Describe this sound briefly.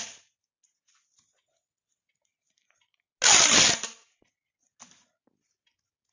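Corrugated plastic pop tube toys stretched out one after another, each giving a quick rattling burst of popping clicks as its ribs snap open.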